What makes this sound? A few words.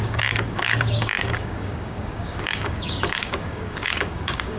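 ratchet wrench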